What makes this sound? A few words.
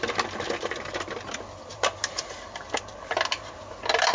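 pouring liquid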